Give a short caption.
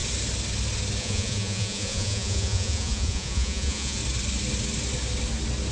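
Boat motor running steadily: a continuous low hum over an even hiss.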